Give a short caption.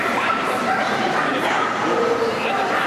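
A dog barking and yipping repeatedly during an agility run, mixed with voices.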